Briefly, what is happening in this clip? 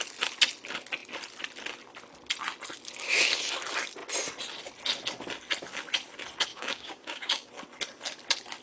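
Close-miked eating: chewing and crunching on pork neck-bone meat from gamjatang, with a disposable plastic glove crinkling as the bones are handled. A dense, irregular run of small clicks and crackles.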